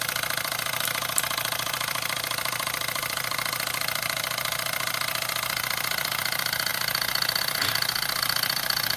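Wilesco D10 toy stationary steam engine running steadily on a warmed-up boiler, with a fast, even rattle throughout. The rattle is its vibration carried into the ceramic tile it sits on.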